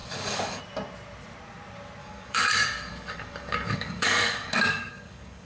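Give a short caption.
Aluminium pressure cooker lid being fitted onto the pot.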